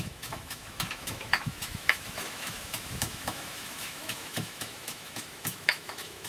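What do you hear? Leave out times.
Pestle pounding in a stone mortar, crushing chili sauce ingredients.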